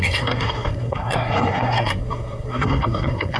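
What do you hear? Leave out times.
Irregular small plastic clicks, taps and rustling from fingers working wiring-harness connectors behind a Jeep Wrangler's lower dash panel, trying to press the release tab and pull a plug free. A steady low hum runs underneath.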